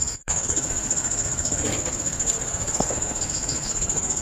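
Crickets chirring steadily as a high, finely pulsed trill, with a few faint clicks of hand-eating and chewing on top. The sound drops out for a moment about half a second in.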